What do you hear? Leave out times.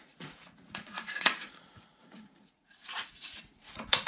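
Irregular clicks, clanks and taps of hand tools and sheet metal being handled at a workbench, in uneven bursts with short quiet gaps.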